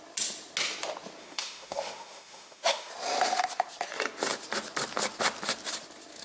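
Plastic screw cap being fitted and twisted onto a plastic engine-oil bottle by gloved hands. Two sharp clicks come in the first second, then from about three seconds in a quick run of clicks and scraping as the cap turns on the threads.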